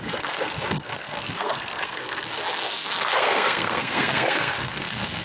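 Wind noise on the microphone over flowing river water, with a louder swell of noise about halfway through.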